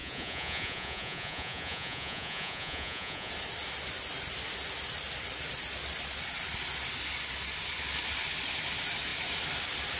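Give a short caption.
Compressed air hissing out of an Air Venturi Avenger PCP air rifle as it is degassed through a screw cracked loose with an Allen key.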